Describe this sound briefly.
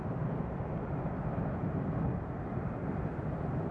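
Blue Angels F/A-18 Hornet jet engines running on the runway.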